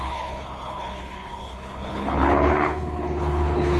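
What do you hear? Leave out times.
Electric Mikado Logo 690 SX RC helicopter in flight, its main rotor spinning at a 2050 rpm headspeed.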